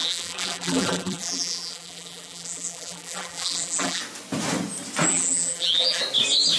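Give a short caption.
Birds chirping in short bursts of high calls. Several short knocks come through.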